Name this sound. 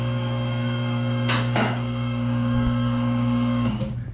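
car lift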